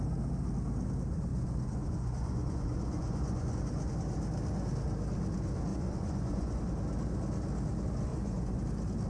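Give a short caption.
Claas Dominator combine harvester working while harvesting winter barley: a loud, steady machine drone from the engine and threshing gear together with the header's cutter bar and reel, heard close up at the header.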